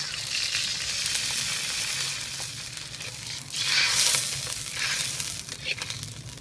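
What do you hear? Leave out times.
Water poured into a hot, oiled iron wok of sautéed vegetables, hissing and sizzling.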